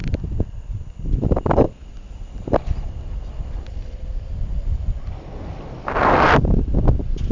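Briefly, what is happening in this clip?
Wind and rubbing buffeting the microphone of a body-worn action camera as a rope jumper hangs and swings on the rope: a string of irregular loud thumps and gusts.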